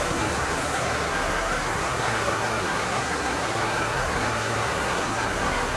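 KiHa 85 series diesel railcar standing at the platform with its diesel engines idling, a steady low hum under an even rumble.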